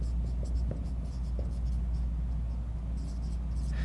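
Dry-erase marker squeaking and scratching across a whiteboard as a word is written, in a series of short strokes.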